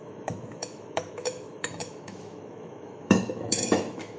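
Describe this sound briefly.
A string of sharp clicks and knocks from a blender jar and glass bowl being handled, over a steady low hum.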